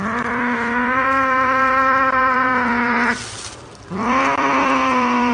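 Cat yowling in two long, low drawn-out calls, each rising at the start, then holding a steady pitch for about three seconds before stopping abruptly.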